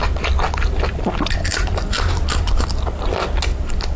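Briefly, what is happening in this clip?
Close-miked chewing of a handful of rice and pork belly curry, eaten with the fingers: a steady run of wet lip-smacks and sharp mouth clicks.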